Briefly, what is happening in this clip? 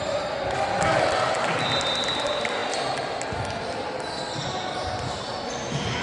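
Basketball bouncing on a hardwood gym floor, the strikes echoing in a large hall.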